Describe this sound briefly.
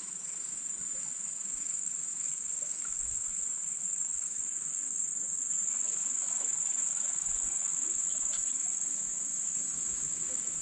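Steady high-pitched insect drone, one unbroken tone.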